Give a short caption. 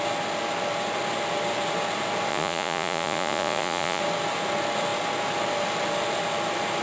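APC rack-mount UPS running on battery, its mains supply unstable: a steady whir with a constant whine from the unit.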